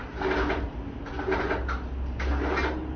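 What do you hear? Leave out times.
Combi (zebra) roller blind being worked by hand at its side chain.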